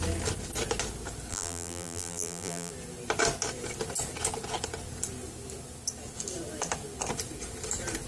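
Scattered light clicks and taps of a hand handling the underside of a Panasonic CF-Y5 laptop's case, irregular, with one sharper click about three and a half seconds in.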